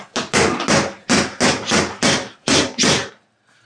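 Boxing gloves punching a water-filled Aqua Bag punching bag: a rapid series of about ten sharp thuds, roughly three a second, stopping about half a second before the end.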